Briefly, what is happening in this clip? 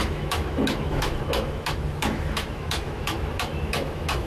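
A table tennis ball bouncing over and over on a computer keyboard used as a paddle.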